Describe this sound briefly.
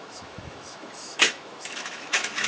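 Cordless power driver run in several short bursts, driving screws into the wooden porch railing.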